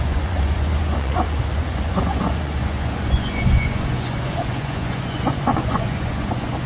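Ducks giving short quacks a few times, over a low steady rumble. Two low thumps about halfway through are the loudest sounds.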